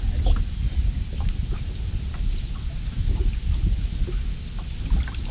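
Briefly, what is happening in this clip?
Wind rumbling on the microphone and water moving against a fishing boat's hull, under a faint steady high-pitched whine.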